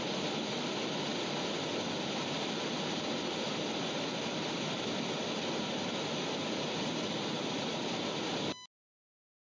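Loud, steady rushing noise like white-noise static, spread evenly from low to high with no rhythm, that cuts off suddenly about eight and a half seconds in.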